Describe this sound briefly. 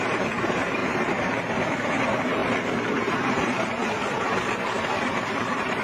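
Green-walnut hulling machine running, a steady, even mechanical noise as it churns the walnuts in water.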